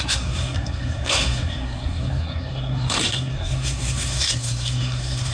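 Hand pruners snipping colocasia (elephant ear) stalks: a handful of sharp clicks at irregular intervals, the loudest about a second in and just past two and a half seconds in.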